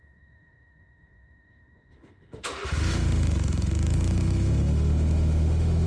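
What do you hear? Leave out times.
Subaru Sambar's 660 cc four-cylinder engine started for the first time through its newly fitted custom exhaust and muffler.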